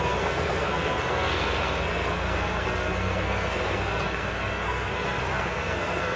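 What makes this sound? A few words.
truck engine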